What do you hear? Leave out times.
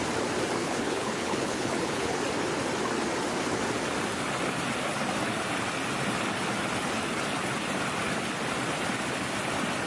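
A stream running steadily over rocks: a constant, even sound of flowing water.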